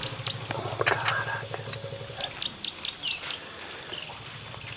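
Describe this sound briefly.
African elephant herd feeding at close range: scattered crunching and snapping as they eat wild mangoes and vegetation, over a low steady hum that fades out mid-way and returns.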